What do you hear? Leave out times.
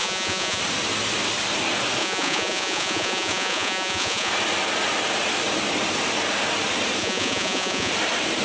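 High-pressure water jetter spraying from a lance into a metal channel drain, a steady hiss of water blasting grease and grime off the channel floor.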